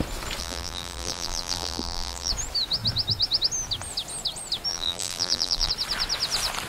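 A small songbird singing: quick runs of thin, high notes, each note sliding downward, in several bursts, the longest run near the end.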